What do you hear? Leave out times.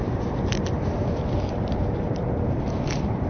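Scattered sharp clicks and ticks from hands working a spinning reel, over a steady low rumble.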